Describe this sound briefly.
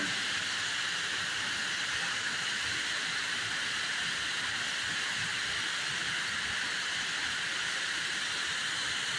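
Thread winding machines running together, a steady high whirring hiss of spinning spindles and yarn.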